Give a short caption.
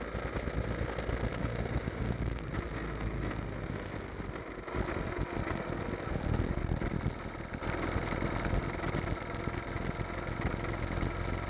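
Motorcycle engine running while riding, with wind and road noise on an onboard camera's microphone.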